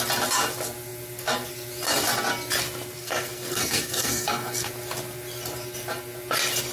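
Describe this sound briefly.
Metal spatula scraping and knocking against a steel wok in irregular strokes as fried squid balls are turned and scooped out.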